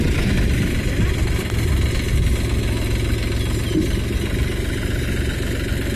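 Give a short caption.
New Holland tractor's diesel engine running steadily while it drags a rear blade through loose tilled soil.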